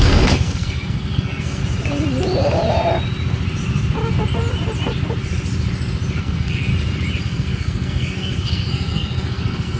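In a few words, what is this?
chicken wings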